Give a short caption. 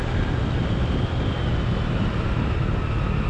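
Car engine and road noise heard while driving: a steady low hum that steps up and down in pitch as the speed changes, over constant tyre and wind noise.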